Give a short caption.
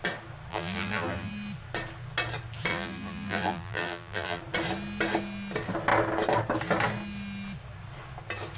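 A spatula scraping and clinking against the pan as spiced green chickpeas are stirred, in many short irregular strokes.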